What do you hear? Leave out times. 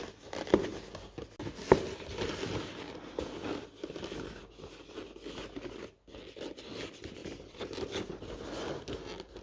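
Leather being handled: hands flexing, squeezing and rubbing a leather bucket bag, giving an irregular crinkling and rustling.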